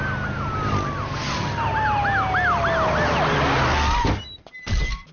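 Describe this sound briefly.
Police vehicle sirens: one winds steadily down in pitch while another yelps in quick rising-and-falling cycles.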